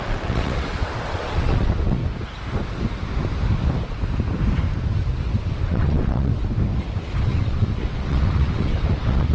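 Wind buffeting the microphone in gusts over the steady wash of surf breaking on a sandy beach.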